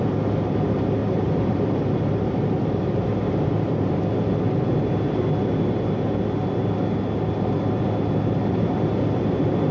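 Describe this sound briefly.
Steady cabin noise inside a Bombardier CRJ700 regional jet in flight: the rear-mounted GE CF34 turbofans drone as a low rumble with a few steady whining tones over it, unchanging throughout.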